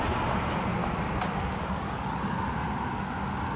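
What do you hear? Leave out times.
Steady rushing noise of a mountain bike being ridden along a sidewalk beside a road: wind rumble on the microphone and tyre noise.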